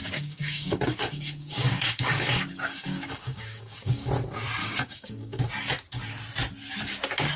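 Sheet of patterned scrapbook paper being folded and creased by hand along marked lines: a run of irregular dry scrapes and rubs, with a few sharper strokes.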